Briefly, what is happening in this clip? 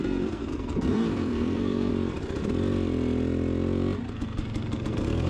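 Dirt bike engine revving up and down again and again as the throttle is worked, with steadier running in between and the loudest sharp burst of revs late on.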